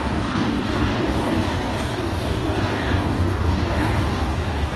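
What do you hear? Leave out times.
Boeing 737 turbofan engines at takeoff power.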